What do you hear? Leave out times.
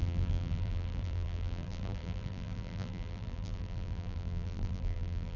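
Inside the cabin of a 2019 Daewoo NEW BS090 city bus driving in traffic, its GL08P CNG engine giving a continuous low rumble that swells several times as it pulls away and eases off. A faint steady whine runs underneath, with scattered light clicks and rattles.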